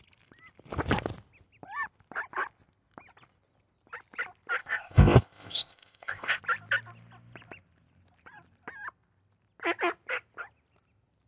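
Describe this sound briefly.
Mallard hen and ducklings calling close to the microphone.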